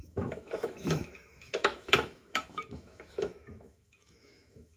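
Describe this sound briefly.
Irregular metallic clicks and clunks from a Nelson Brothers hit-and-miss engine as its flywheel is turned over slowly by hand, the engine not running. Two runs of clatter.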